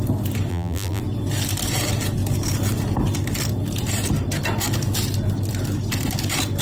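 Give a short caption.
Knife scraping butter across a slice of toast: repeated short rasping strokes, over a low steady hum.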